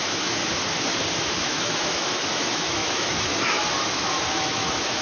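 Steady rush of spring water flowing into a stone-lined bathing pool.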